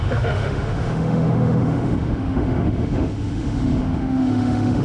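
Motorboat engine running steadily under way, its tone holding even over a thick rush of wind on the microphone and water along the hull.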